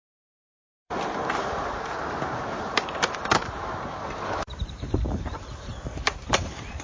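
Skateboard wheels rolling over a concrete skatepark surface, with several sharp clacks of the board. It starts abruptly after a second of silence and cuts about halfway through to another stretch of rolling with more clacks.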